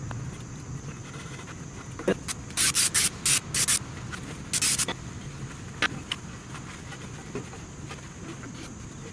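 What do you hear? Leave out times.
Razor-blade scraper working stuck old gasket material off the motorcycle's clutch cover: scattered light scrapes and clicks.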